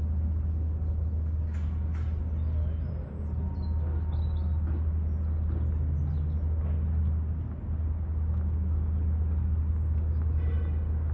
London, UK, Vauxhall Park - Binaural Recording, Vauxhall Park.
Recorded at 17:30, Binaural Recording into a Zoom H4n, a sunny-ish day, the beginning of spring. Unedited as i wanted to capture the sound as is without extra processing/editing. I walk through the park everyday to work and think there is a good collage of sounds within and around the park.
9 March 2017, 17:30